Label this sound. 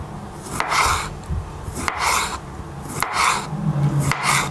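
knife chopping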